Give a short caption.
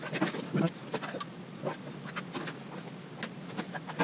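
Scattered light clicks and knocks of metal parts as the boring bar of a Clark deep hollowing system is handled and shifted on its rod and supports.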